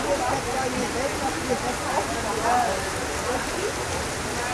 rain hitting the plastic roof after thunderstorm
the city, the country & me: july 7, 2012
99 facets of rain
Berlin, Germany, 7 July 2012, ~15:00